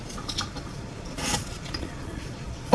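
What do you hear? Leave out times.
Light, irregular clicks and scrapes of hands and a small metal tool working at a plush toy's fur and body as it is peeled back, over a faint steady hiss.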